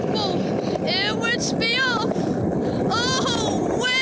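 A high voice singing a run of short rising-and-falling notes, over a heavy rumble of wind on the phone's microphone.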